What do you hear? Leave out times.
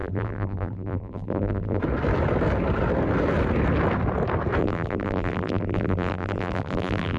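Wind buffeting the microphone in uneven gusts, a rumbling rush with no distinct events.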